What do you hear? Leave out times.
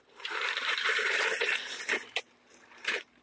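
Hands handling a Polaris pool cleaner's plastic body, wheels and cloth debris bag.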